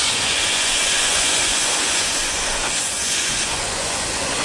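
Compressed CO2 at about 250 psi venting from a mini-split heat pump's refrigerant line set through the charging hose: a loud, steady hiss that eases slightly as the pressure falls. This is the test gas being released at the end of a pressure leak test.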